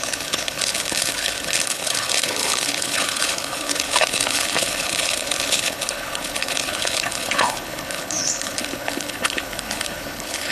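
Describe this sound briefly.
Cooking oil sizzling and crackling in a small square frying pan over a wood fire.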